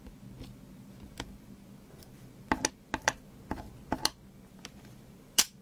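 Light, sharp clicks and taps at irregular intervals as tweezers and fingers place paper cut-outs onto a clear acrylic card panel with magnet studs; the loudest click comes a little over a second before the end.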